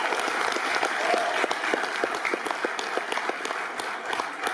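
Audience applauding: a dense patter of many hands clapping, easing off a little near the end.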